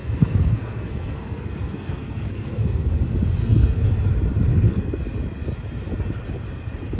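Double-stack intermodal freight train's well cars rolling past: a steady low rumble of steel wheels on the rails, with a few short knocks.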